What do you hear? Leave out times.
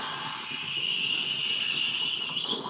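Gaggia Classic Evo steam wand releasing steam.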